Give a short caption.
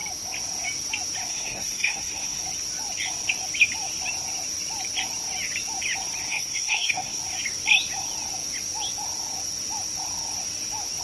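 Wild birds chirping in short, scattered calls over a steady high-pitched drone.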